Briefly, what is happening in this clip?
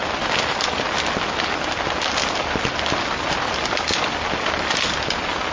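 Steady hiss of a cassette-gas camping stove burner heating a metal pot of water, with a few sharp metal clinks from the cookware.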